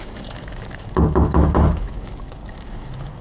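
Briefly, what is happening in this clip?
Garden hose spray nozzle spraying water through a plastic furnace condensate trap to flush out clogged grit and sediment, in two spells of hiss.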